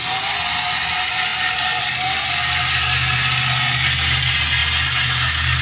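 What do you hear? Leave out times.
Small motors and gears of motorized Christmas village accessories running: a steady mechanical whir and clatter.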